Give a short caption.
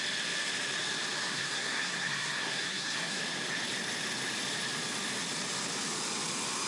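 F-16 fighter jets taxiing, their turbofan engines running at low power with a steady rushing noise and a high-pitched whine.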